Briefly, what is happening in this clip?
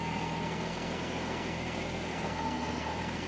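Air compressor running steadily, filling the suspension air bags to raise the truck, with a thin steady high tone over the motor's hum. It switches on and cuts off abruptly.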